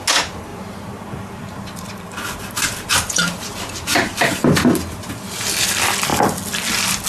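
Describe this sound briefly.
Hands kneading chopped apple and marzipan in a stainless-steel bowl.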